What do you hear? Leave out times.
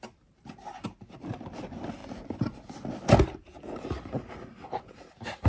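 Cardboard box being handled and opened: the lid sliding off and the flaps lifting.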